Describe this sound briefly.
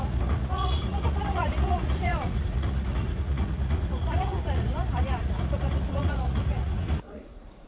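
Auto-rickshaw engine running with a steady low rumble under voices talking.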